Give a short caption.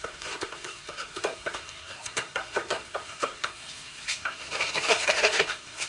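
Hand chisel paring wood to clean up a notch: a string of faint short scrapes and small clicks.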